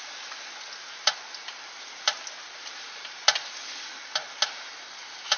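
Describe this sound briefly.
Fish grilling on a mesh grill.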